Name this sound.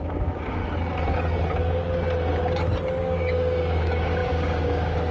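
skid steer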